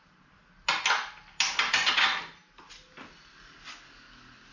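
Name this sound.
loom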